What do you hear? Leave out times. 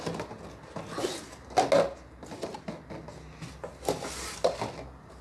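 Clear disposable plastic cups being set down on a table and stacked rim-to-rim into pyramids, a string of light, irregular clacks.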